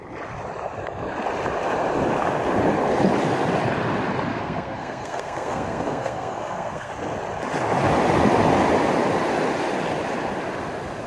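Small waves washing up onto a sandy shore, a steady rushing hiss that swells twice, once near the start and again about two-thirds of the way through.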